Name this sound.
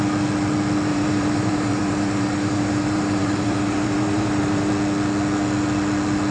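machine hum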